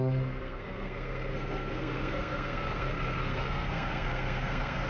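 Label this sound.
truck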